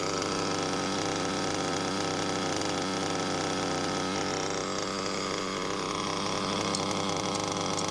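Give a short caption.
HOBBYTECH B213 nitro engine in an RC buggy.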